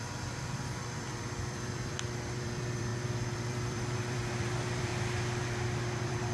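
Steady low mechanical hum, with a single sharp click about two seconds in.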